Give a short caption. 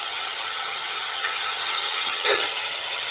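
Steady radio static from a spirit box sweeping through stations.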